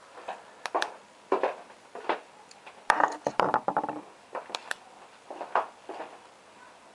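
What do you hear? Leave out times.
DEVE elevator push button being handled and pressed: sharp clicks, some in quick pairs, among rubbing and handling noise from fingers on its metal ring.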